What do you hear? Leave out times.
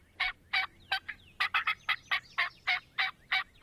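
Wild turkey hen calling made on a hunter's mouth call.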